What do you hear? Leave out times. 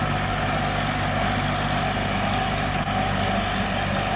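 Tractor engine running steadily while powering a boom-mounted hydraulic disc tree pruner, its spinning saw discs trimming a row of fruit trees.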